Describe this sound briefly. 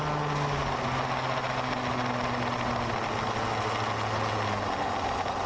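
Bambino go-kart's small two-stroke engine running at a fairly steady pitch over a constant hiss.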